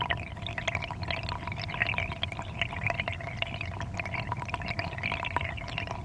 Houtrustweg, Den Haag - hydrophone rec of a little stream next to a drain
Mic/Recorder: Aquarian H2A / Fostex FR-2LE
The Hague, The Netherlands, 1 May 2009